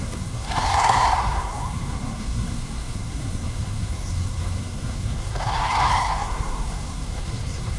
We kept our distance as we followed the cranes to the other side of the field. It was great to hear how the surrounding trees created a natural auditorium sound for this sandhill crane's call.
WLD, Grass Lake Sanctuary, phonography, field recording, birds, sandhill crane, Tom Mansell